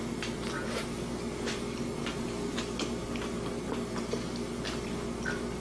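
Room tone: a steady low hum with faint, irregular small clicks scattered through it.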